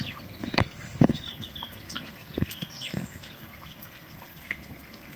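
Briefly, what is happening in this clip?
Small wild birds chirping faintly in short, high calls, scattered throughout, with a few sharp taps.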